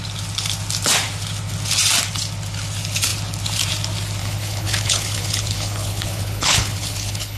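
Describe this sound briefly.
Hands tearing open paper-and-tape parcel wrapping and breaking away styrofoam packing: irregular crackling, tearing and crunching strokes, over a steady low hum.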